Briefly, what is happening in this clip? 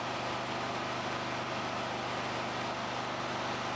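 Portable petrol generator engine running at a steady speed, together with a soft-serve ice cream machine running its wash cycle. A constant, unchanging hum.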